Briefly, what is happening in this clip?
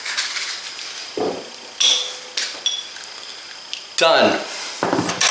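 A few light clinks of a glass bowl, each with a brief ring, as acorn squash seeds are knocked out into it.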